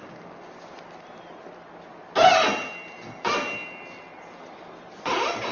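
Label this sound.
string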